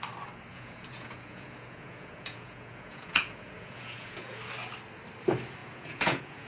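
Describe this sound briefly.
Large brass-handled tailor's shears cutting through cloth.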